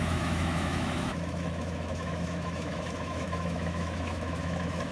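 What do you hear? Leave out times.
Kubota DC-70 rice combine harvester running under load, its diesel engine and threshing machinery giving a loud, steady drone.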